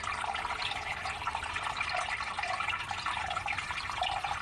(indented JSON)
{
  "title": "Lihuania, Kirkliai, streamlet",
  "date": "2011-12-16 13:55:00",
  "description": "small brooklet and lumbermen in the distance",
  "latitude": "55.57",
  "longitude": "25.67",
  "altitude": "148",
  "timezone": "Europe/Vilnius"
}